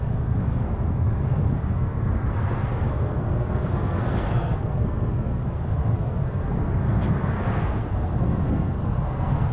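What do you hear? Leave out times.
A car driving on a local road: steady low engine and tyre rumble.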